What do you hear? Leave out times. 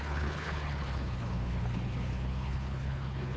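A 1984 Toyota pickup's engine running under load as it crawls over rocks.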